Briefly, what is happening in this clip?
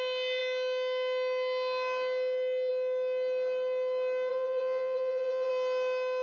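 American Signal T-128 rotating outdoor warning siren sounding its steady alert: one loud, unchanging tone with no rise or fall in pitch, swelling and fading a little as the horn turns.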